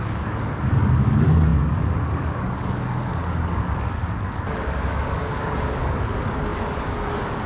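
Rushing water of a flooded, fast-flowing river, a steady wash with a low rumble that swells briefly about half a second in.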